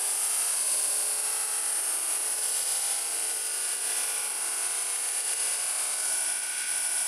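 A vacuum cleaner running, played back from a recording: a steady high whine over the rush of its motor and air.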